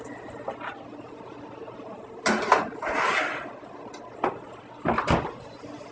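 Kitchen handling sounds as the filled baking tins go into the oven: a few knocks and clunks of metal pans and the oven door. The loudest comes about two seconds in, with a short scraping tail, and there are two more near the end.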